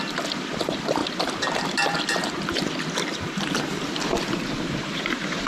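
Springer spaniel drinking from a stream, lapping water in a run of irregular wet splashes and clicks over the steady rush of running water.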